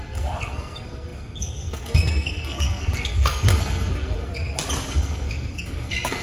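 Badminton play on an indoor court: sneakers squeaking on the court mat and footfalls thudding, with a few sharp racket hits on the shuttlecock.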